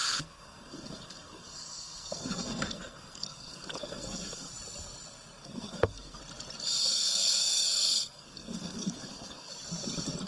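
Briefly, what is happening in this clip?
Scuba diver breathing through a regulator underwater.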